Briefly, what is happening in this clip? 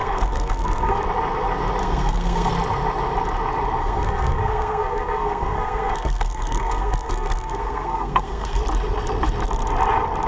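Steady ride noise from a GoPro mounted on a BMX bike rolling along a paved street: a constant low rumble of wind and road, with small rattles and knocks from the bike.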